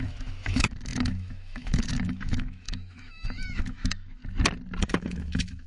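Dirt bike engine running under a string of hard knocks, clatters and scrapes as the bike and rider crash and tumble through dirt and brush.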